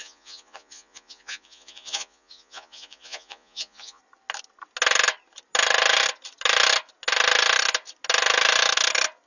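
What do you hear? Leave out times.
Hand-tool work on a ribbed rubber window seal strip: scattered clicks of pliers and metal.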